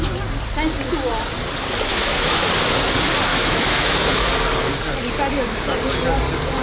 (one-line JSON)
{"title": "榕堤, Tamsui Dist., New Taipei City - Next to the coast", "date": "2016-03-14 15:55:00", "description": "Next to the coast, Tide, Tourist", "latitude": "25.17", "longitude": "121.44", "altitude": "7", "timezone": "Asia/Taipei"}